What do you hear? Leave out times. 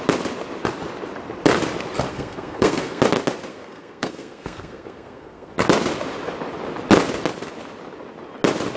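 Fireworks display.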